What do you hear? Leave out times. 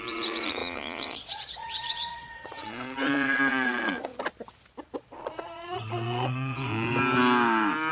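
Cattle mooing in loud runs of calls.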